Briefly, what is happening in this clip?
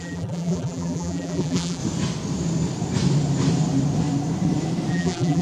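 Electric low-floor tram running slowly through a turning loop. Its low rumble grows louder as it approaches, with several sharp wheel clicks and a faint thin high squeal from the wheels.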